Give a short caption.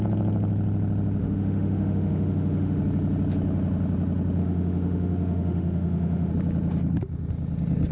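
Cold start of a 2004 Ford F-150's 5.4-litre Triton V8 through straight-piped 2.5-inch true dual exhaust with the rear catalytic converters deleted.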